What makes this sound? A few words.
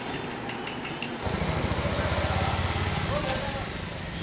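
ambient noise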